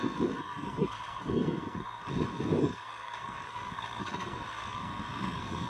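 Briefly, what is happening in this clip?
Kubota M6040SU tractor's four-cylinder diesel engine running steadily under load while it plows.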